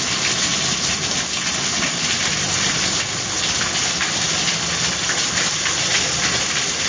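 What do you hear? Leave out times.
Rain falling steadily as an even hiss, with no let-up.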